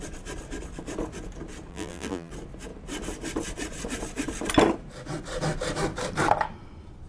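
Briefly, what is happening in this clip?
A hand tool worked on wood with rapid, steady rasping strokes.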